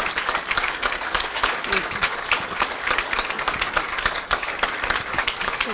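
A roomful of people applauding: dense, steady clapping of many hands at once.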